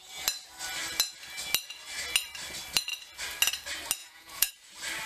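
A utensil clinking sharply against a glass bowl and a frying pan, about twice a second, as saltfish is scraped out of the bowl and stirred through okra and vegetables.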